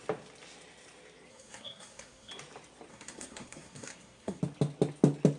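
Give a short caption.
A hand knocking on the panels of an aluminium-framed rolling makeup train case.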